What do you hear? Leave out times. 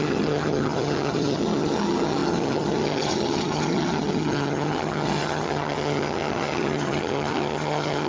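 Several speedway motorcycles' 500 cc single-cylinder methanol engines revving hard as they race round the track, their notes overlapping.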